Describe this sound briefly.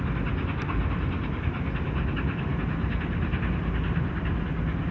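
Steam locomotive 3801, an NSW C38 class Pacific, chuffing steadily as it hauls its passenger train across a steel truss bridge, over the rumble of the train.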